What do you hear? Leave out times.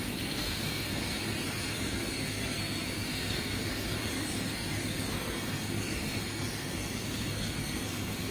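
Steady running noise of a robotic glaze-spraying booth: a continuous hiss with a low, even hum underneath, unchanging throughout.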